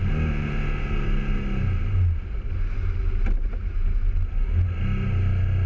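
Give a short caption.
BMW motorcycle engine running under way, heard from a camera mounted on the bike, with heavy wind rumble on the microphone.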